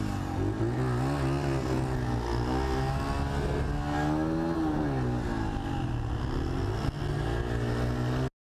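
Dirt bike engine running under way, its pitch rising and falling as the throttle opens and closes, with wind noise over it. The sound cuts off abruptly about a second before the end.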